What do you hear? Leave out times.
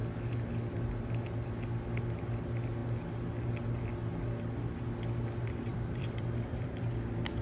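Prairie dog chewing and nibbling a crunchy snack held in its paws, a steady run of small crunching clicks, over a steady low hum.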